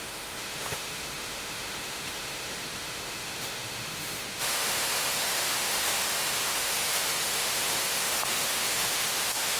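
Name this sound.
running water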